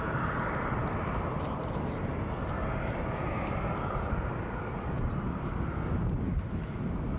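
Airbus A330-300's twin Pratt & Whitney PW4000 turbofans running at taxi power as the jet turns onto the runway: a steady jet whine over a broad rumble.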